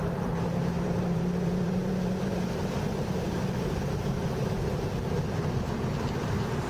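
Car engine running under load at track speed, heard from inside the cabin over road and tyre noise; its steady note eases a little lower about three seconds in.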